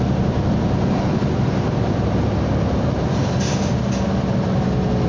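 City transit bus under way, heard from inside the cabin: steady engine hum and road noise, with a brief rattle about three and a half seconds in.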